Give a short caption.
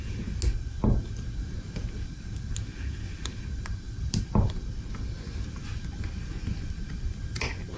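Light scattered clicks and taps of a hex key and small screws being worked out of a brass model engine's bottom plate.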